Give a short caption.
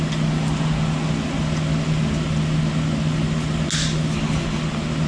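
Wire cutters snipping through the soldered leads on a power-steering unit's circuit board.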